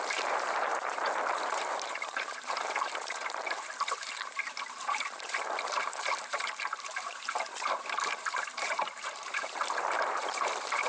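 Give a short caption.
River water splashing and gurgling against the bow of a wooden kayak as it is paddled across choppy water: a dense, steady patter of small splashes that swells louder at times.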